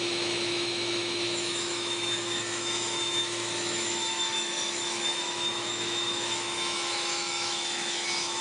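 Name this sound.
table saw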